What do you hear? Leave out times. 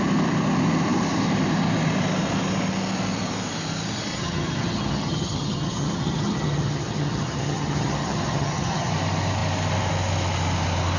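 Procession of road vehicles driving past: a police car.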